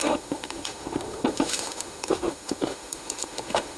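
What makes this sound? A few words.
tools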